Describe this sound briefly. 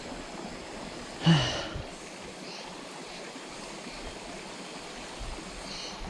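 Small mountain stream running over rocks and into a shallow pool: a steady rush of flowing water.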